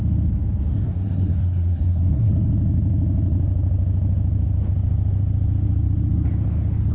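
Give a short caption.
Vehicle engine running steadily with road noise while driving, its pitch shifting a little as speed changes.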